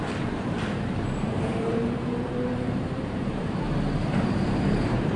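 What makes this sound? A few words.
armoured vehicle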